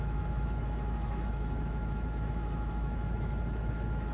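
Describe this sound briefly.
Schuler 4510 TMR feed mixer running steadily at working speed, driven by a tractor, as it processes the bales with its newly replaced main screw and knives. A deep, even engine drone with a steady whine on top.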